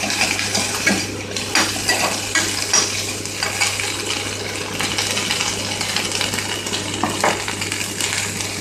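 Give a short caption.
Small onions and green chillies sizzling in hot oil in a kadai, stirred and flipped with a metal slotted spoon that clicks and scrapes against the pan.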